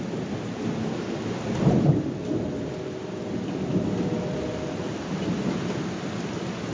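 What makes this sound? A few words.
thunderstorm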